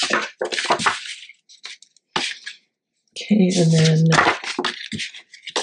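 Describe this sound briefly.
Sheets of scrapbook paper and cardstock rustling and sliding as they are picked up, laid down and shifted on a cutting mat, in a series of short, crisp bursts.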